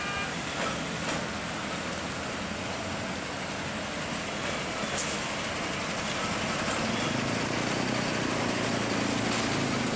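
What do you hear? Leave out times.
Diesel engines of self-propelled railway track maintenance machines (a tamper and a ballast regulator) running as they roll slowly past.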